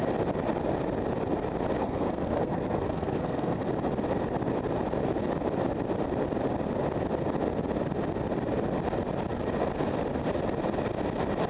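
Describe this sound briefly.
Steady wind rush on a helmet-mounted camera at highway speed, mixed with the drone of a Kawasaki KLR650's single-cylinder engine.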